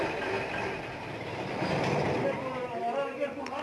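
Steady running of the engine-driven air compressor on a borewell flushing rig, a constant machine noise, with men's voices coming in faintly over it near the end.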